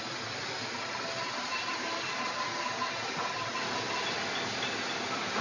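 Cutting torch cutting steel plate: a steady, unbroken hiss, with a few faint steady tones behind it.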